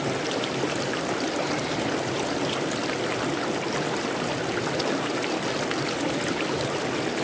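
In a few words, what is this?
stream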